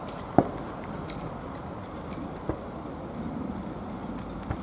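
Distant fireworks shells bursting: three sharp bangs a couple of seconds apart, the first the loudest, over a low steady background.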